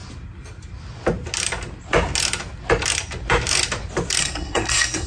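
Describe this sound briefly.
Hand ratchet clicking as it loosens the lower rear shock-absorber bolt.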